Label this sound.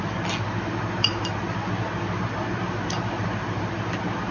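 cutlery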